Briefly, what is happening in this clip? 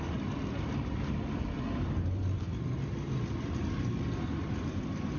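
Modified high-performance car engines idling with a deep, steady rumble, with voices in the background and a few short rising whistles.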